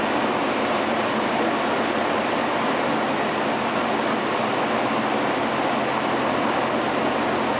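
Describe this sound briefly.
Van's RV-9A light aircraft's piston engine and propeller running steadily, heard from inside the cockpit with airflow noise on the landing approach.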